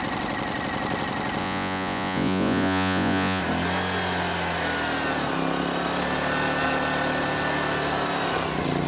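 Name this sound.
generator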